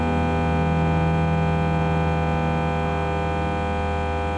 Eglancourt, France - Small power station
Into a small village, there's a power station placed into the bus stop. I was heckled by the by noise of a so small machine. What a nuisance...